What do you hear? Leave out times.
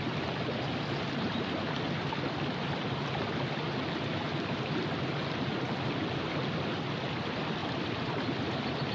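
The Virgin River flowing: a steady, even rush of moving water that does not change.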